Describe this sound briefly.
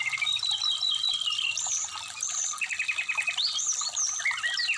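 Brown-chested jungle flycatcher (SRDC) singing a long, varied stream of quick chirps, rattling trills and slurred whistled phrases, over the steady trickle of a shallow stream.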